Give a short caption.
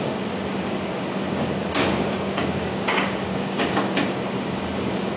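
A few short, sharp clicks and knocks of hand work on the car's inner fender well.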